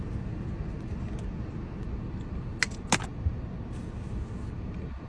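Steady low rumble of a car cabin, with a few short clicks about three seconds in and one near the end.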